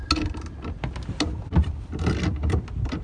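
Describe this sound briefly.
Scattered light clicks and knocks of hands and metal fittings as a sailboat's wooden tiller is unfastened and worked off its rudder head, over a low steady rumble.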